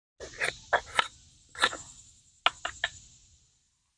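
Taps, knocks and scraping on a wooden birdhouse as it is handled and cleared out: about eight sharp taps with rustling scrapes between them, starting about half a second in.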